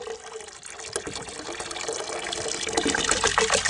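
Water running and splashing, fading in and growing steadily louder.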